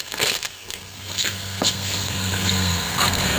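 Clear plastic packaging crinkling as fingers handle it: scattered sharp crackles, densest in the first second, then a few isolated clicks.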